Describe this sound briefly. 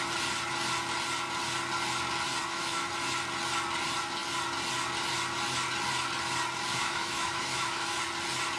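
Manhole-cutting machine's large rotating cylindrical cutter grinding a ring through road asphalt around a manhole cover.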